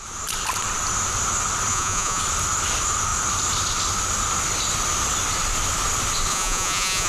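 A steady insect chorus: two unbroken high-pitched drones that do not vary, over a faint hiss. One sharp click sounds just after the sound fades in at the start.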